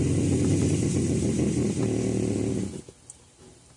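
Young bobcat growling, a low pulsing growl that breaks off for a moment about two seconds in and stops about three seconds in.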